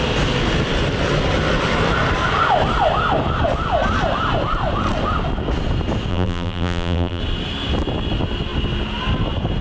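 Police escort siren sounding a rapid yelp, a quick run of repeated pitch sweeps about four a second, from about two and a half to five seconds in, over steady heavy road-traffic noise.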